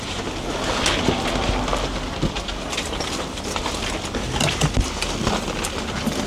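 Dry twigs and undergrowth rustling and crackling as someone pushes through brush on foot, with one sharp crack a little before five seconds in, the loudest sound.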